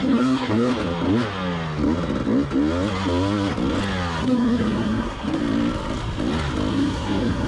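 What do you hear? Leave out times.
Dirt bike engine revving up and dropping back over and over as the rider works the throttle through tight turns.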